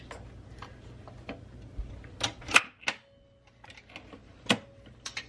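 A run of sharp clicks and clunks as a capsule is dropped into a Nespresso Vertuo coffee machine and its lid is pushed shut. The loudest cluster comes about halfway through, followed by a single knock a little later.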